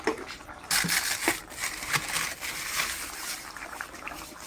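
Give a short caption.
Metal ladle stirring thick coconut-milk green curry with pork in a coated pan, the curry sloshing, with a few knocks of the ladle against the pan.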